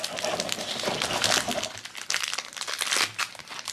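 Crinkly yellow wrapper being pulled open and crumpled by hand, crackling irregularly throughout as a small blind-bag toy figure is unwrapped.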